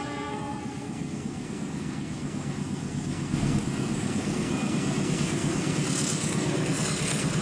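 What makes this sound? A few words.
train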